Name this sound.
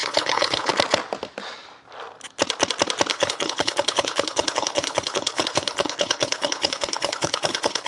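paintball marker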